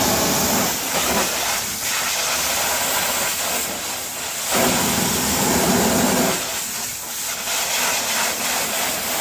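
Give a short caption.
High-pressure water jet from a pressure washer wand blasting a car's wheel arch and fender: a steady hiss and spatter of water whose tone shifts as the jet moves over the bodywork and tyre.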